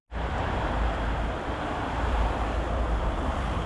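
Steady street traffic noise with a low rumble. A sharp click and a split-second dropout right at the start mark a cut in the recording.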